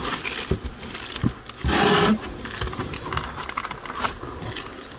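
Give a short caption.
Hands handling kit parts and their packaging in a foam-lined cardboard box.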